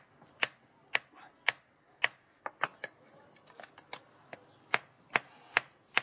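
Hand hammer forging a steel bodkin arrowhead on a steel block: sharp ringing metal-on-metal blows, about two a second, with a few lighter, quicker taps in the middle.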